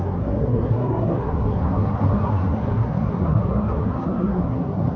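Steady low rumbling noise of strong storm wind and rough, choppy water.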